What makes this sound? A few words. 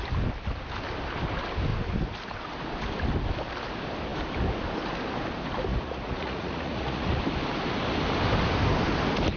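river water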